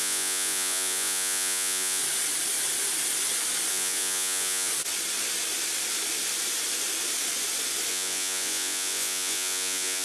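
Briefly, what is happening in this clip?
Multi-blade granite block cutter running.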